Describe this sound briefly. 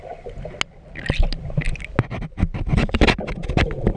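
Underwater sound of water gurgling and churning around a submerged camera.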